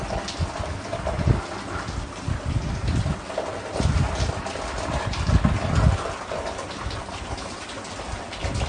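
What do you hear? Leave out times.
A whiteboard being wiped clean with an eraser and written on with a marker: soft rubbing and scuffing.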